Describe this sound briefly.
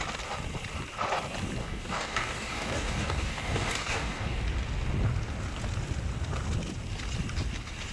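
Mountain bike riding fast down a dirt flow trail: wind buffeting the microphone over a steady rumble of the tyres, with frequent short knocks and rattles from the bike over bumps.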